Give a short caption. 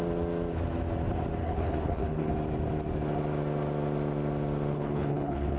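2019 Yamaha MT-09's 847 cc inline-three engine running through an Akrapovic carbon full-system exhaust with no dB killer, under way on the road. Its note jumps abruptly in pitch several times with gear changes and holds steady or sags slowly in between.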